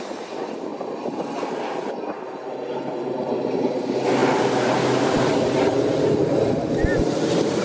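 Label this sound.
turboprop aircraft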